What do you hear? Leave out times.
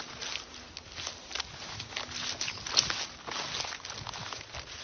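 Footsteps walking through dry leaf litter, pine needles and twigs on a forest floor: an irregular run of crunching and rustling steps, with brush brushing past now and then.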